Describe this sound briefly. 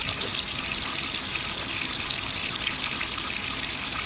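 Water from a kitchen faucet pouring into a stainless steel sink.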